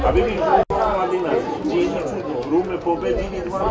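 Several people's voices talking and calling out at a football ground, unclear and overlapping. The sound drops out completely for an instant just under a second in.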